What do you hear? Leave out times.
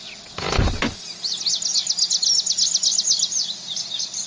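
A car door shutting with a thump and a click.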